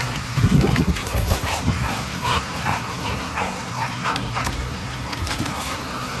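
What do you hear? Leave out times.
Two Labrador retrievers playing tug-of-war with a rope toy, panting and whimpering, with many short clicks and knocks of paws and toy on deck boards.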